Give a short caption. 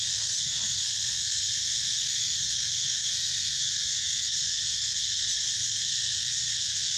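Steady, high-pitched insect chorus, a continuous shrill buzz that doesn't change or break, under a low rumble.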